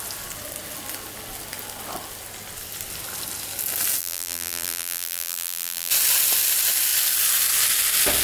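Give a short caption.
Boiled cauliflower pieces frying in hot oil and onion-tomato masala in a clay pot.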